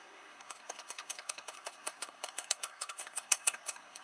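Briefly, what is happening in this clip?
Kitchen knife slicing spring onions on a wooden cutting board.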